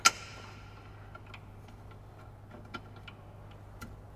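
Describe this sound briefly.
Scattered light clicks and taps of sway bar mount bolts and brackets being handled and threaded by hand.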